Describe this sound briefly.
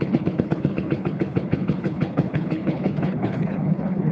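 Fairmont track inspection speeder's engine pulling away.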